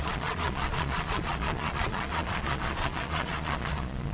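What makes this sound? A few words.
handsaw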